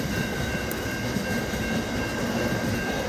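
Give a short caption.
SCT Logistics freight train's boxcars rolling steadily past, their wheels rumbling and clattering over the rails, with a steady high-pitched ring over the rumble.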